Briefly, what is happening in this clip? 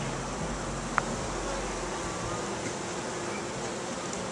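A colony of Italian honey bees buzzing steadily inside an open top-bar hive, with a few light knocks.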